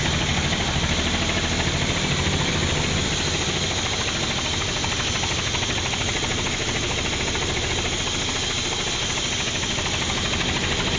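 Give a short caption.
Large sawmill band saw and its drive machinery running steadily, a continuous low engine-like rumble with a hiss over it.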